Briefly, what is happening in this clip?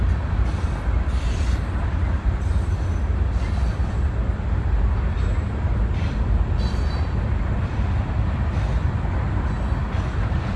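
Train cars rolling past, a steady low rumble of wheels on rail.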